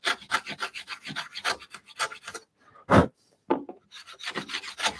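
Router plane blade shaving the cheek of a tenon, pulled across the wood in a quick series of short scraping strokes. A single louder sound stands out about three seconds in.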